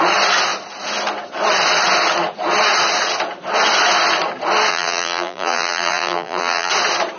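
A domestic punch-card knitting machine's carriage being pushed back and forth across the metal needle bed, knitting plain jersey (stocking-stitch) rows. Each pass is a sliding, clattering rush of the needles, about one a second, with a short break as the carriage reverses at each end.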